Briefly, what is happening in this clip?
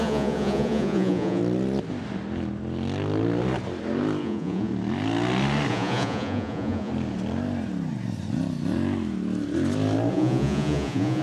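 Racing UTV engine revving hard, its pitch climbing and falling again and again as the throttle is worked.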